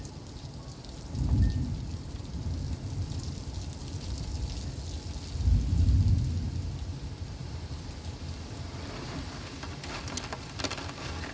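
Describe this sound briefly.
Heavy thunderstorm rain pouring steadily.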